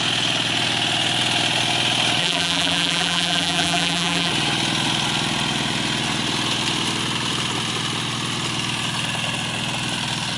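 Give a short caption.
Kubota K700 walk-behind power tiller's single-cylinder diesel engine running steadily as it rotavates a flooded paddy field.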